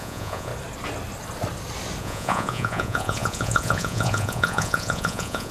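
Red wine glugging out of a glass wine bottle as it is poured into a stew in a cast-iron Dutch oven: a fast, even run of glugs that starts about two seconds in.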